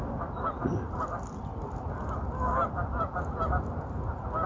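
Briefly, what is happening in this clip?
Geese honking.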